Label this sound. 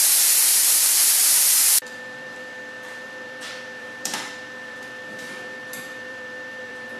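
air blow gun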